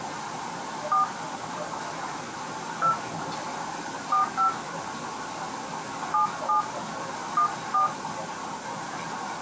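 Phone keypad dialing tones: about nine short two-tone touch-tone beeps, one per key pressed, at an uneven pace as a phone number is entered. Near silence between the beeps.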